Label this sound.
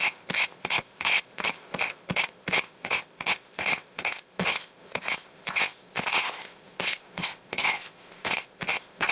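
grass rustling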